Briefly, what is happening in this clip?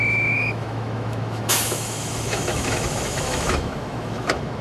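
Nishitetsu commuter train's door-closing sequence.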